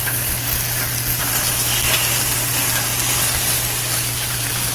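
Slices of pen shell scallop adductor and shiitake mushrooms sizzling on a hot grill pan. The sizzle picks up as the adductor slices are slid onto the pan, then holds steady.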